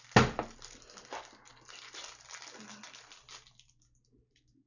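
A sharp knock about a third of a second in, then about three seconds of plastic crinkling and rustling as snack packaging and a plastic water bottle are handled.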